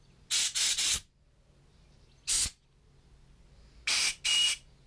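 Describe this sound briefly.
Compressed-air blow gun giving about eighteen irregular blasts of air into a lawnmower carburettor's jets and passages to blow out dirt and stale-fuel residue.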